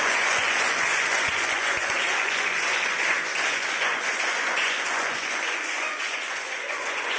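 A group of people applauding steadily, many hands clapping at once.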